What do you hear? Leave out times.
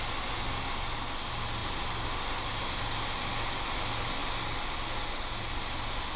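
Robinson R22 helicopter in cruise flight heard from the cabin: the piston engine and rotor make a steady drone with a fast, even low throb.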